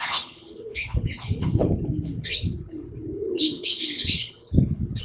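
Gusty wind rumbling on the microphone, dropping away briefly near the end, with many short, high bird chirps scattered throughout.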